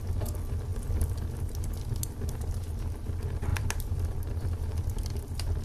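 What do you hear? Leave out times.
Wood log fire burning: a steady low rumble of the flames, with irregular crackles and pops from the logs scattered throughout.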